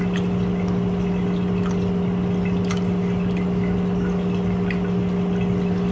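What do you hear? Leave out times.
Close-up mouth sounds of someone chewing a hot chicken finger.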